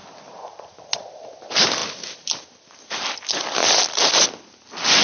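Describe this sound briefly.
Ruger Mark IV 22/45 Lite .22 LR pistol being handled: handling rustle and three sharp metallic clicks as the bolt is worked by hand to clear a malfunction, with the Aguila subsonic rounds failing to cycle the action.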